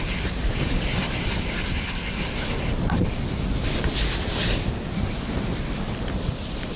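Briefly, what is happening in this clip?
Fingertips and nails rubbing and scratching on a cardboard eyeshadow palette case as it is handled.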